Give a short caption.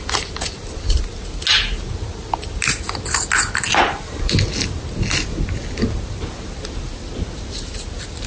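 Hands handling slime and small plastic slime containers: scattered small clicks, crackles and crinkles.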